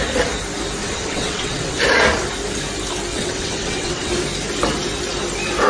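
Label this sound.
dishwashing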